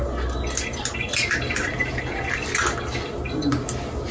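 A raw egg, already cracked, being pulled apart and its contents dropping into a stainless steel mixing bowl: a few faint clicks of shell and soft drips.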